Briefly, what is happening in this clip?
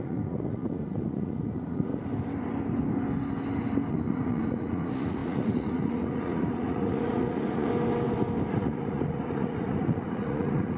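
A pair of ALCo diesel-electric locomotives working together, their turbocharged diesel engines running with a steady heavy drone.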